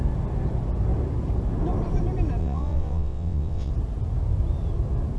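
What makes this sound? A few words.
wind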